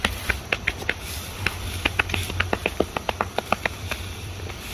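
Wood cracking as a long stick is levered against a tree trunk to break it: a quick, irregular run of sharp little cracks and snaps that stops a little under four seconds in.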